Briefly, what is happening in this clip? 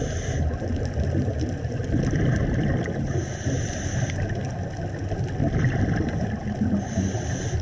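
Steady, muffled underwater rumble.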